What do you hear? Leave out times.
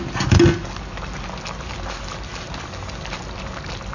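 Honey garlic glaze simmering around chicken pieces in an electric skillet, a steady low bubbling.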